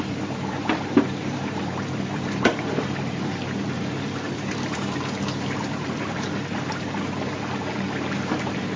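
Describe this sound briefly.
Hot duck fat dripping and trickling back into a large aluminium stockpot as confit duck carcasses are lifted out of it, with a few sharp clicks along the way.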